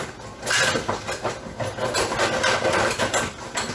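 Rummaging through a kitchen drawer: a sharp knock a little under a second in, then a quick run of rustling and clicking as packages and boxes inside are moved about.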